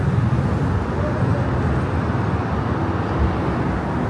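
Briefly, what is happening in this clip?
Street traffic noise: a steady rumble of passing vehicles.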